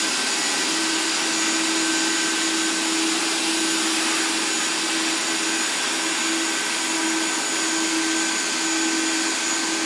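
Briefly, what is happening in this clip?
Automatic hot-air welding machine running, its blower giving a steady hiss with a constant hum as it drives along the banner's edge, welding a rope hem.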